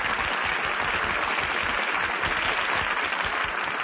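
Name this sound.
audience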